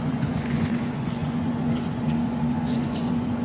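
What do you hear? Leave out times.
Soft rubbing and rustling of a cloth patch wiped over a Beretta 8045 Mini Cougar pistol frame.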